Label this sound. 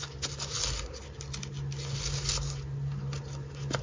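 paper rustling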